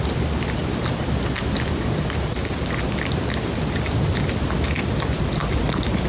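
Ragdoll cat eating soft wet pâté cat food from a ceramic bowl. Faint, irregular small clicks and smacks of licking and chewing begin a second or two in.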